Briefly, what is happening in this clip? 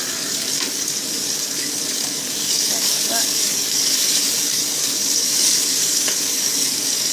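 Whole capelin frying in hot oil in a cast-iron skillet.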